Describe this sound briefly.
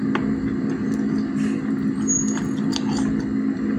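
Metal fork clicking against a glass plate as it cuts into sticky rice cake, a few sharp clicks spread through, with soft chewing. A steady low hum runs underneath.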